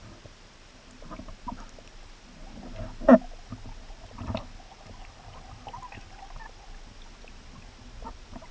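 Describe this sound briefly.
Muffled underwater sounds of a diver moving through the water.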